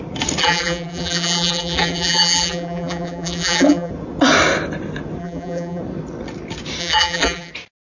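A fork clinking and scraping against a bowl during eating: scattered sharp clinks with a quick run of three near the end, over low room noise.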